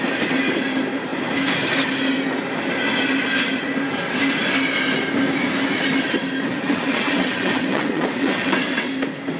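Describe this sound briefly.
Open-top freight cars of a CSX coal train rolling past close by: steady steel-wheel rumble on the rail with a rhythmic clickety-clack as the trucks pass, under a steady hum and a higher ringing that keeps swelling and fading.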